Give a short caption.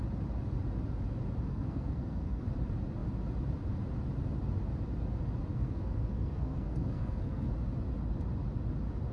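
Car driving at a steady speed: even, low road and engine rumble.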